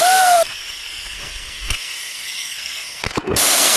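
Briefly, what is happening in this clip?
Waterfall pouring into a plunge pool with a steady rush, opened by a person's shout.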